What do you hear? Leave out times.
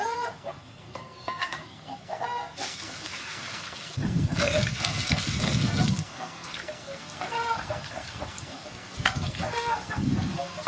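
Chickens clucking on and off throughout.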